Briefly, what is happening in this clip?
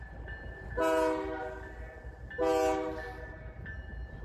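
Canadian Pacific GE ES44AC diesel locomotive sounding its multi-tone air horn for a grade crossing: five blasts, two long, two short, and a final long one.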